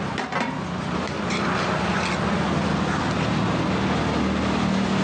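Steady road traffic with a vehicle engine hum. A few light metal clicks in the first second or so as the aluminium lid is lifted off the rice pot.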